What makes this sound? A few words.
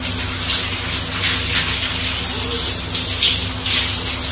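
shower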